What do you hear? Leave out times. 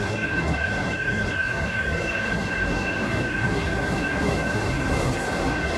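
A fast BNSF Z train, a priority intermodal freight, rolling past at speed: a steady rumble and clatter of wheels on rail, with a steady high-pitched whine held throughout.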